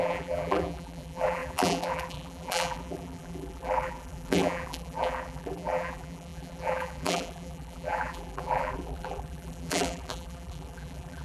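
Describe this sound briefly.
A toddler's toy golf club striking golf balls on a concrete patio.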